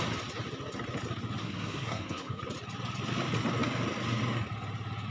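Auto-rickshaw's small engine running as it drives along, heard from inside the open passenger compartment.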